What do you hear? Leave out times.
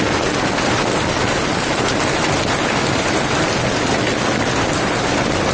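Hail mixed with heavy rain pelting a road: a dense, steady patter of countless small impacts.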